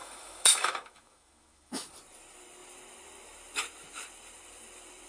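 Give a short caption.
A rice paddle knocking and scraping against a pot of fried rice in several sharp knocks.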